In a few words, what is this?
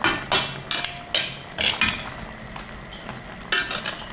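cooking pan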